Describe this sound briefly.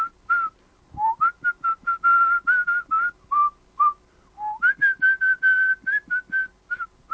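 A person whistling a short tune in three phrases of short notes, each phrase opening with an upward slide.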